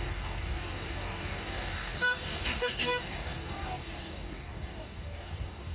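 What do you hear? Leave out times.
Vintage Volkswagen Beetles and buses driving slowly past with a steady engine rumble. Horns give short toots several times.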